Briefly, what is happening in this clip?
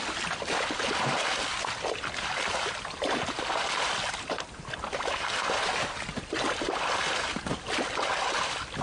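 Shallow muddy water splashing and sloshing in irregular bursts as people wade through it and a large plastic barrel is pushed and dragged through the water.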